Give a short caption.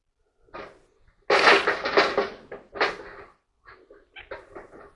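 Wooden hand-screw clamp being handled and adjusted, its screw handles turned to open the jaws: a few short bursts of clatter and wood-on-wood knocking.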